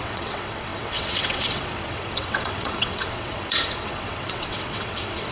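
Small plastic paint pot being handled and opened: faint scrapes and light taps, with one sharp click about three and a half seconds in.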